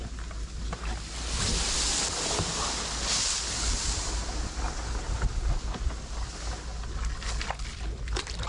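Wind buffeting the microphone with a steady low rumble, over water sloshing and splashing that swells twice in the first half, with a few small knocks.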